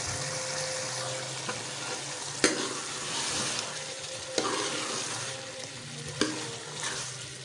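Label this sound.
stirring food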